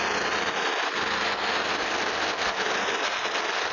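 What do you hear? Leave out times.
Milling machine running a finishing end mill through a metal workpiece.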